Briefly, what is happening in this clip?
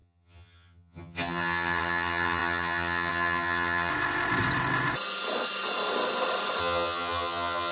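Metal lathe running.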